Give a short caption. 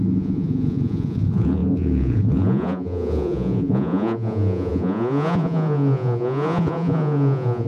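Straight-piped exhaust of a 2007 BMW 335i's N54 twin-turbo inline-six, with mufflers and resonators removed, revved again and again while parked. Each blip rises and falls in pitch, starting at about 1000–2000 rpm.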